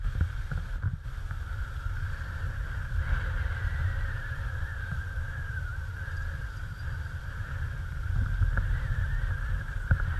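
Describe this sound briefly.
Steady wind rumble on a GoPro Hero3 camera while skiing, with a hiss of skis sliding over snow.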